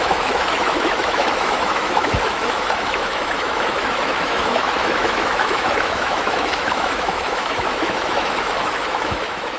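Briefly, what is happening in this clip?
Steady rush and splash of flowing water from pool water features, a sheer-descent waterfall and bubblers.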